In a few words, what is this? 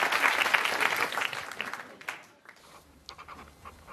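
applause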